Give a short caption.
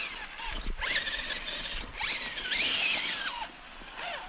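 Whine of an RC rock crawler's electric motor and gears climbing.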